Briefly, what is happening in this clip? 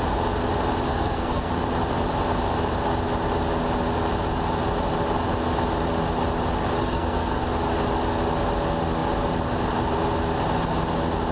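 Cessna single-engine light airplane's piston engine and propeller running steadily in flight, heard inside the cabin as an even drone with a steady hum of tones over rushing air noise.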